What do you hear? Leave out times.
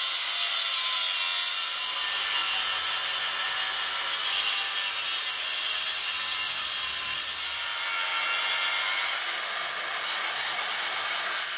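Angle grinder with an abrasive disc grinding the teeth of a large metal gear, running steadily with a few brief dips where the disc eases off the work.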